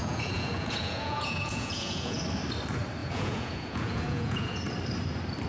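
Basketball play on a gym court: the ball bouncing and many short, high sneaker squeaks on the floor, with voices in the background.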